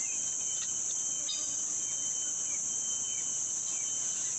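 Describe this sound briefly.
Insects shrilling steadily in one continuous high-pitched drone, with a few faint short chirps scattered over it.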